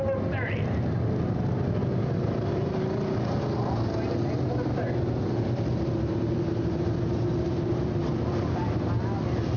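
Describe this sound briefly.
A pack of dirt-track stock cars circling the oval, their engines running together in a loud, steady drone.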